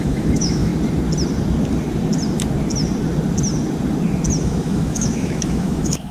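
A bird calling over and over, a short high chirp falling in pitch about every two-thirds of a second, over a low steady outdoor rumble, with a few sharp clicks. The sound drops off abruptly near the end.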